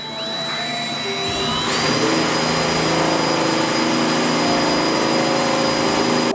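Cordless drill boring through a car's body panel: the motor's whine rises in pitch over the first two seconds as it speeds up, then holds steady, and cuts off suddenly near the end.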